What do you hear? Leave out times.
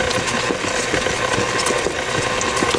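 Hobart stand mixer's motor running steadily as it beats a thick chocolate chip cookie dough in its steel bowl, with frequent irregular clicks and knocks over the hum.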